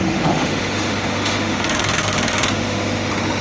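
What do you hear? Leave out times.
Swaraj 744 FE tractor's three-cylinder diesel engine running steadily at low revs, with a few sharp clanks now and then.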